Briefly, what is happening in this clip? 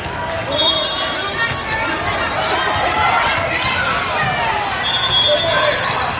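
Youth basketball game sounds in a large gym: a ball being dribbled on the hardwood floor and short, high sneaker squeaks, under continuous talking and shouting from spectators and players.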